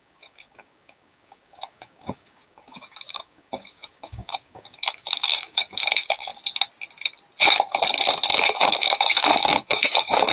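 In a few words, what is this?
foil wrapper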